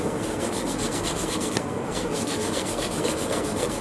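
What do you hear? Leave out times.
Hand nail file rasping back and forth along the sides of a gel nail extension in quick, even strokes, shaping the sidewalls.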